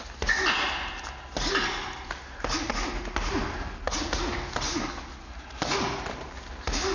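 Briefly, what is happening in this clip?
Kicks, knees and gloved punches landing on a tall hanging heavy punching bag, a long run of heavy thuds and slaps coming in quick combinations with short pauses between them.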